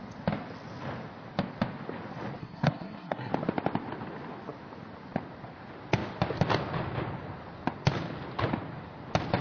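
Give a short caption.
Fireworks display: aerial shells bursting in a continuous, overlapping barrage of sharp bangs and crackling.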